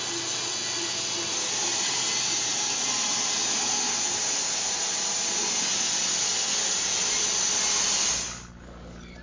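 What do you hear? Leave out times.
Bandsaw sawmill blade running through a silver maple log: a steady, loud hiss of the blade cutting wood over the machine's running noise.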